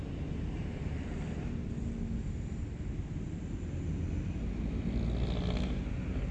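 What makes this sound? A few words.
road traffic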